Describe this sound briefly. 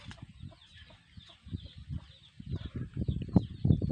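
Chickens clucking and chirping in the background over a steady stream of short high calls.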